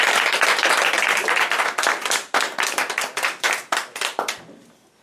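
A small group applauding, the clapping dying away near the end.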